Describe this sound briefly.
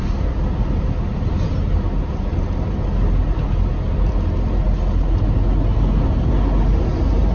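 Semi-truck's diesel engine running steadily with cab and road noise as the truck drives slowly, heard from inside the cab.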